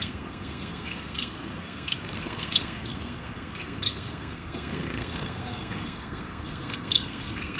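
Scattered short, high bird chirps from the aviary, a few louder ones about two and a half seconds in and again near the end, over a steady low background hum.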